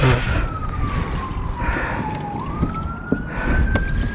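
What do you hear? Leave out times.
A siren wailing in slow cycles: each one rises quickly.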